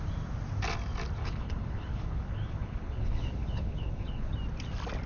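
Steady low rumble of a kayak sitting on open water, with a few sharp clicks early on and a run of short, high chirps in the middle.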